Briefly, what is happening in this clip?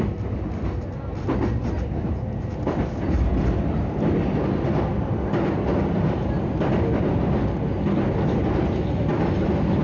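Running sound heard inside the saloon of a JR East E531 series electric train: a steady rumble of wheels on the rails with frequent clicks from rail joints.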